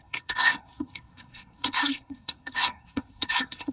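A metal tool scraping and rasping against the inside of a vintage Aerograph air compressor's cast iron crankcase in quick, uneven strokes, about three a second, working loose thick sludge of water-laden gunk that oozes out of the drain hole.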